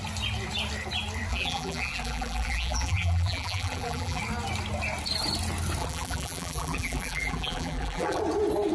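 Small garden birds chirping in short, repeated calls over a low rumble on the microphone. Near the end a dog starts a wavering, whining call that rises and falls in pitch.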